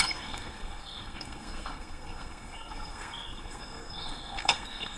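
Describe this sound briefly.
Metal forks clinking and scraping against plates and a metal tray during a meal, a few sharp clinks.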